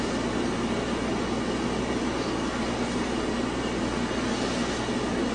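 Steady room tone of the meeting room: a low hum under an even hiss that does not change.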